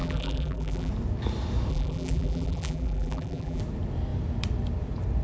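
Handling and eating seafood: small scattered clicks and crackles over a steady low hum.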